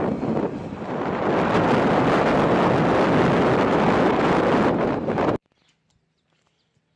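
Heavy wind buffeting on the microphone of a moving motorcycle, mixed with its engine and road noise, growing louder about one and a half seconds in. It cuts off suddenly about five and a half seconds in, leaving near silence.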